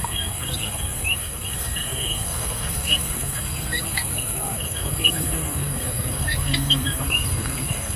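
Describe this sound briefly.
Outdoor river ambience.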